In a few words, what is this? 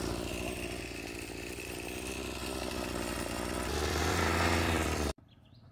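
engine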